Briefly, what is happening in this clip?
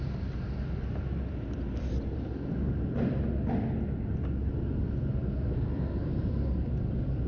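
Rental go-kart's motor running steadily under the driver's seat as the kart laps an indoor track, with short rattles and clicks from the chassis throughout.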